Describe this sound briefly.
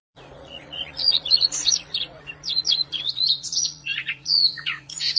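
Small songbirds chirping in quick, high-pitched twitters over a faint steady low hum.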